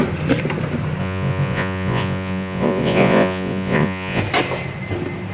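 A series of light, irregular clicks and ticks while the Wi-Fi camera's power adapter is plugged in and the camera powers up, with a small cluster of clicks about two and a half seconds in. A faint steady high tone comes in about three and a half seconds in.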